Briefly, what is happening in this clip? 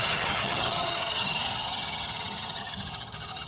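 Angle grinder cutting through the steel body of a Land Rover Discovery at the door pillar: a loud, steady rasping hiss.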